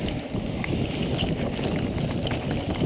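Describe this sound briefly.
Mountain bike riding fast along a dirt trail: a continuous rumbling rush of wind and tyre noise with scattered clicks and rattles from the bike.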